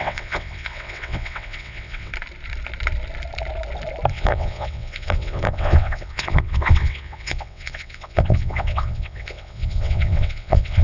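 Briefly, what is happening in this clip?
Underwater sound picked up through a GoPro's waterproof housing mounted on a speargun: a muffled low rumble of water movement, with many scattered sharp clicks and a few louder knocks.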